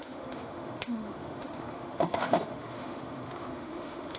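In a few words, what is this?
ladle and pot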